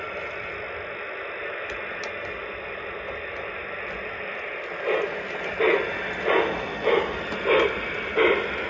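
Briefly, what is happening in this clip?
Aristocraft Mikado G-scale model steam locomotive's sound system hissing steadily.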